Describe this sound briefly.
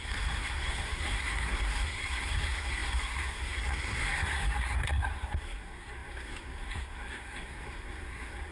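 Kiteboard riding over water: a steady rush of water and wind on the action-camera microphone.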